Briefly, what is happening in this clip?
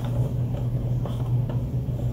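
Cardboard shipping box and a boxed Funko Pop figure being handled: scattered light rustles, scrapes and taps of cardboard packaging, over a steady low hum.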